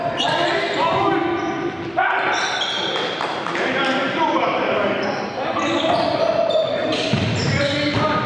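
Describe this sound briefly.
Basketball game sounds in a gymnasium: a ball bouncing on the hardwood court among players' voices, echoing in the hall.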